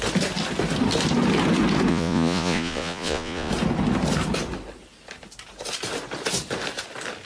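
A cat running, its paws patting rapidly over a low rumble; about four and a half seconds in this drops away to a few faint taps.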